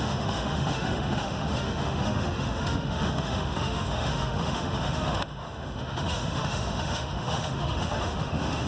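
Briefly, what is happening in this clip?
Empty freight hopper cars of a sand and stone train rolling past, a steady noise of wheels running on the rails.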